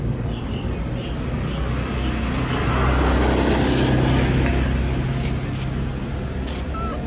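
A motor vehicle passing by: its engine and tyre noise swell to a peak about three and a half seconds in, then fade away.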